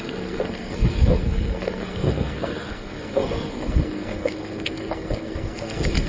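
Bass boat on the water: a faint steady hum with irregular low thumps and knocks, and a few light clicks.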